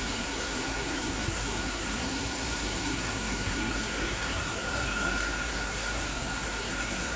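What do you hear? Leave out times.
Steady rushing hum of running plant-room machinery, with a thin, steady high whine above it.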